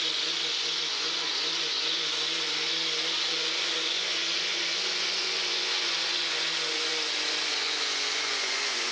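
Diesel Dodge Ram pickup's Cummins inline-six working hard at high revs while pulling a weight-transfer sled, with a loud steady hiss over the engine note. The engine speed wavers, then drops near the end as the pull winds down.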